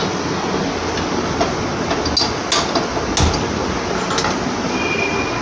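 Gas stove being turned on: a few sharp clicks of the burner knob and igniter between about two and three and a half seconds in.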